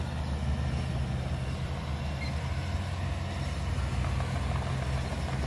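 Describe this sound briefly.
Diesel engines of small Komatsu D20 crawler bulldozers running steadily under load as they push dirt.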